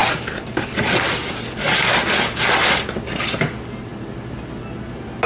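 Dry scraping and rubbing strokes of a kitchen utensil against a container for about three and a half seconds, then a single sharp clink near the end.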